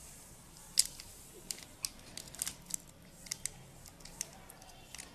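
Scattered light ticks and crinkles, irregular, from a plastic Eno fruit-salt sachet being tipped and shaken as its powder pours into cake batter, over a faint low steady hum.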